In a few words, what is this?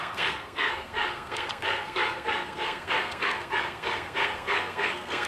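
model train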